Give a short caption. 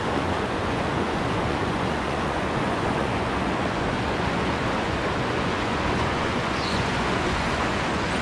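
Steady rush of a small mountain stream tumbling over rocks and cascading into a pool.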